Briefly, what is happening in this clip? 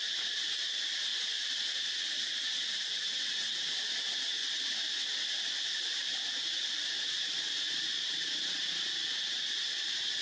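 Steady chorus of forest insects: a continuous high-pitched drone that holds an even level without a break.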